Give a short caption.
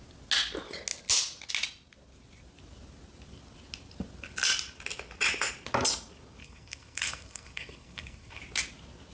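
Boiled snow crab leg shells being cracked and snapped apart by hand: sharp cracks and crunches come in irregular clusters, some single and some in quick runs of several.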